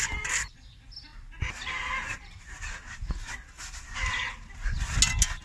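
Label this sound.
wire brush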